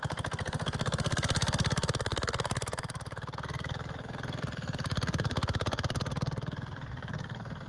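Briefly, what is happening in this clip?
BCS 622 two-wheel mower's Ruggerini RF 90 single-cylinder diesel engine running under way.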